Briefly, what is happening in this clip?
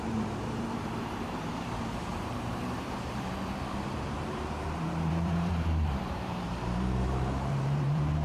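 Street traffic: car and pickup engines passing close by, several rising in pitch as they accelerate away.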